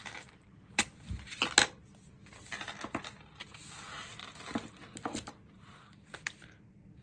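Washi tape and paper being handled on a tabletop: scattered sharp clicks and taps, with a stretch of rustling about three seconds in, as tape is worked into a sample book.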